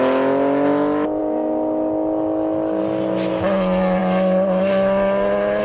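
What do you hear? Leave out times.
Race cars passing at speed: the BMW M3 E36's 3.2-litre straight-six and a classic Porsche 911's flat-six. Their engine notes climb through the gears and drop as each car goes by, with several abrupt cuts between passes.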